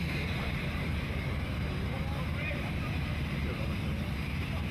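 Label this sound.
motor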